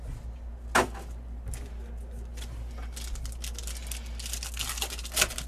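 Foil wrappers of football trading card packs being torn open and crinkled by hand, with irregular rustling. Two sharp snaps stand out, about half a second in and near the end.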